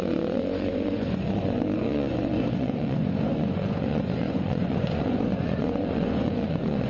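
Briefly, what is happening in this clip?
2011 KTM 350 XC-F's single-cylinder four-stroke engine ridden hard offroad, revving up and down constantly.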